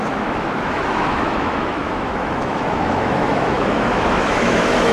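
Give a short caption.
Road traffic: cars passing one after another on wet asphalt, tyres hissing.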